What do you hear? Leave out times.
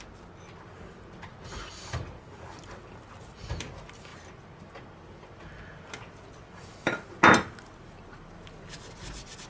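Kitchen knife slicing pieces off a chilled roll of butter cookie dough on a silicone baking mat, the blade tapping and scraping on the mat and plastic wrap.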